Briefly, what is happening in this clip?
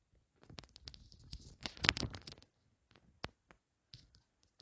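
Scattered crunching, scraping and thunks of dry granules and the vacuum being handled on a hard floor, in bursts with pauses.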